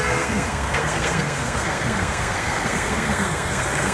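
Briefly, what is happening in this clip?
Steady road and traffic noise from a vehicle moving along a busy highway.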